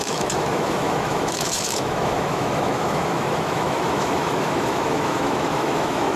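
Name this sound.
clam shells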